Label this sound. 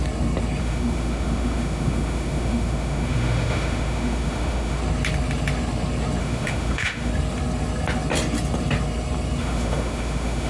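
floor impacts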